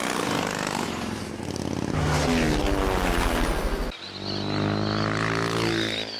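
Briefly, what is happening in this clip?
Motocross bike engines revving hard, pitch climbing and dropping with the throttle, with abrupt cuts between takes.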